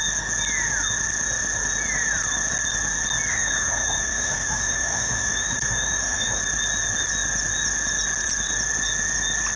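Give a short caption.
Steady chorus of insects: several high, unbroken trills sound together with a fast pulsing chirp.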